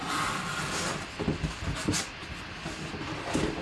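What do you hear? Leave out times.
Cardboard box being opened by hand, with the flaps scraping and rustling and several sharp knocks as a clear plastic mini-helmet display case is drawn out.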